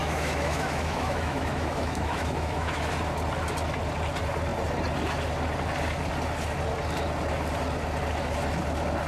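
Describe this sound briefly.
Heavy 6x6 MAN trial truck's diesel engine working hard under load, its pitch rising and falling as it revs.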